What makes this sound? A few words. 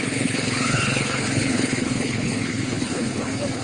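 vehicle engine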